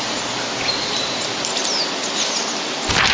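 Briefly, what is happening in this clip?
Nature ambience: a steady rustle like wind through leaves, with faint short bird chirps.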